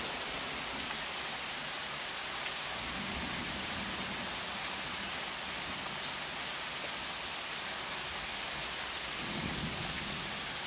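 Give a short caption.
Heavy thunderstorm rain pouring down in a steady hiss.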